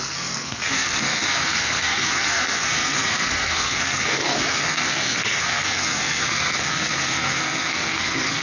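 Onions frying in hot oil in a wok: a steady sizzle that gets louder about half a second in.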